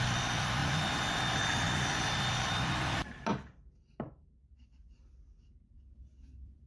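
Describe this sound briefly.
Cordless impact driver driving a screw into plywood in a short burst.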